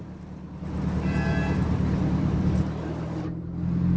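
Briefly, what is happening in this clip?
Miniature ride-on railway train running along the track: a steady engine drone with wheel and rail noise.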